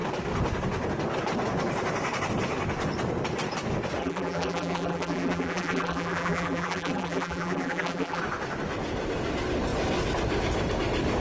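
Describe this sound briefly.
Narrow-gauge train running, first heard from a moving wooden coach with the wheels clicking over the rail joints.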